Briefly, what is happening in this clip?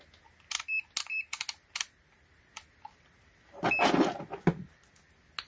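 ANENG ST170 clamp meter's continuity beeper sounding as the test probe tips touch.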